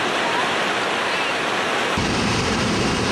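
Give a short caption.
Steady wind noise on the microphone, an even rushing hiss.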